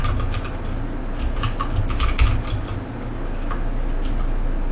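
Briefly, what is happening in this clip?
Typing on a computer keyboard: short bursts of quick keystrokes with pauses between them.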